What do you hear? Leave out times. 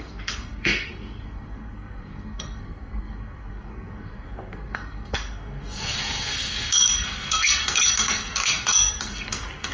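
Eggs being beaten with a fork in a bowl for an omelette.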